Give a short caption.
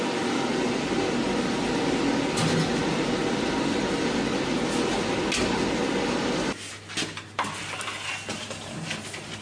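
A belt grinder sharpening a steel knife blade. It opens with a steady drone.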